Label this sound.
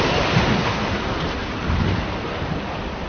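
waves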